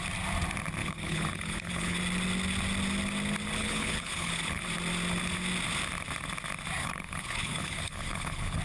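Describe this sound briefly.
Subaru WRX STI's 2.5-litre turbocharged flat-four engine under hard acceleration on an autocross run. Its note climbs again and again and drops back as the driver goes on and off the throttle between cones, over a steady rush of wind and road noise on the exterior-mounted camera.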